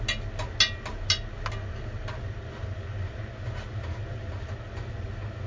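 A utensil clinking and tapping against the pot in a quick run of about eight strokes in the first two seconds or so, as miso is stirred and dissolved in it, then stopping. A steady low hum runs underneath throughout.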